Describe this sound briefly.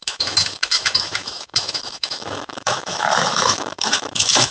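A thin stick tapping and scraping across the materials of a textured collage, its spiral-shaped leaves, stones and matchsticks, in quick runs of dry clicks with short pauses.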